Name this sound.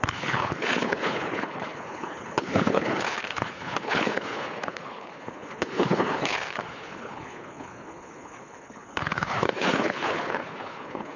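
fireworks cake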